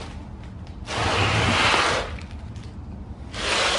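Heavy electric golf cart motors shifted on their cardboard sheets on a concrete floor, giving two scraping swishes: one of about a second, then a shorter one near the end.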